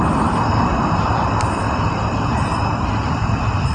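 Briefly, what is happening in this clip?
Insects chirping steadily, over a low steady hum.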